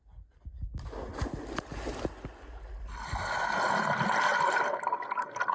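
A person diving into a river: a splash about half a second in, then rushing, bubbling water heard underwater, loudest around three and a half to four and a half seconds in.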